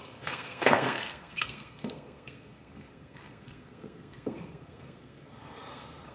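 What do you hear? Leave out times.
Irregular knocks and clatters of things being bumped and handled, about seven in all.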